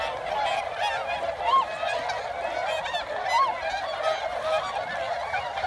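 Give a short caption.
A large flock of swans calling all at once: a dense, unbroken chorus of overlapping honking calls.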